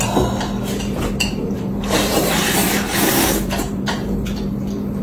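Noodles being slurped with chopsticks from a bowl: a long slurp from about one and a half to three and a half seconds in, with light clicks of chopsticks on tableware around it and a faint steady hum underneath.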